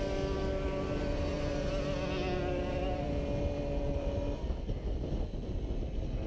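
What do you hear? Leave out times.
Small two-stroke engine of a racing VéloSoleX moped running hard, heard from the moped itself. The engine note holds steady.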